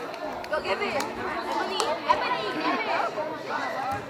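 Many people talking over one another in a school gymnasium, with a few sharp taps about one and two seconds in.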